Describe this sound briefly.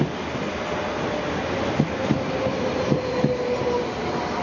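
Renfe 447-series electric multiple unit passing close by, wheels clicking over rail joints again and again while a faint whine slowly falls in pitch.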